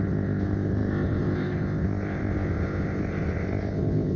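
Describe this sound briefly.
Several small motorcycle and mini bike engines running together, the exhaust notes rising and falling again and again as the riders rev and back off the throttle.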